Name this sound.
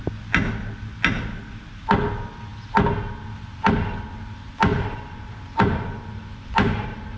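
bottle jack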